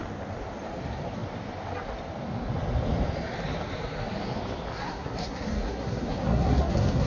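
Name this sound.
road traffic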